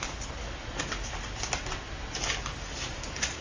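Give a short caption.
Chrome trading cards being handled and flipped through by hand: an irregular scatter of light clicks and rustles.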